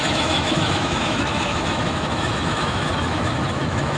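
A 12-volt kids' ride-on toy truck rolling over wooden boardwalk planks, giving a steady low rumble from its electric drive and wheels.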